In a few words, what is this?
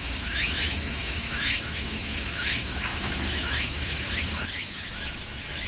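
insects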